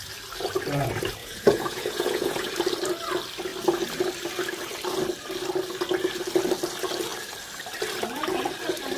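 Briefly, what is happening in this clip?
Tap water running steadily and splashing onto whole tilapia in a steel plate as they are rinsed by hand over a stainless-steel sink.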